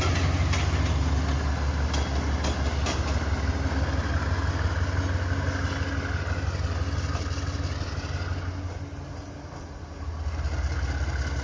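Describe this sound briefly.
Pair of GE U20C diesel-electric locomotives passing close by, opening with a short horn blast. Their diesel engines rumble loudly as the units go by, with wheels clicking over the rail joints.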